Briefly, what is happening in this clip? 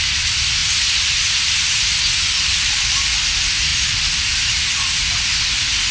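Massed chatter of a huge flock of common starlings settled in a reed bed, blending into a dense, steady hiss, with a low rumble underneath.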